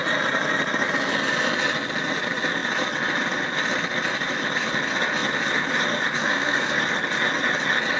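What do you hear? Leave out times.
A hand-held gas torch burning steadily and loudly. Its flame is played on a freshly thrown clay pot on the potter's wheel to dry off the surface sheen.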